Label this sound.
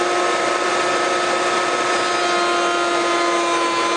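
router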